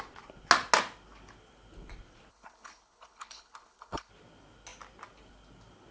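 Keys pressed on a handheld calculator while a sum is worked out: short light clicks at an irregular pace, with two louder clicks close together about half a second in.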